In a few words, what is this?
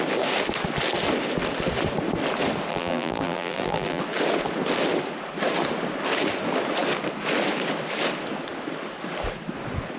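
footsteps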